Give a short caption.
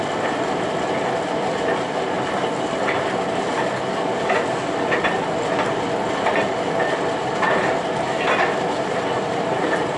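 Metal-turning lathe running steadily.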